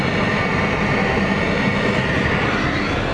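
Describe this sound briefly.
Steady rush of road and wind noise with a low rumble inside a moving car.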